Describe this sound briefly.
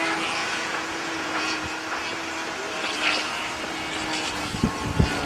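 A radio-controlled model airplane's glow engine droning steadily in flight overhead.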